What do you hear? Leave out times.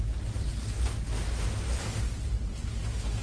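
Fabric bike cover rustling and crinkling in irregular bursts as it is shaken out and pulled over an electric tricycle, over a steady low rumble.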